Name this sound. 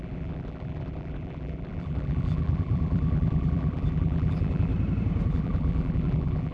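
motorcycle engine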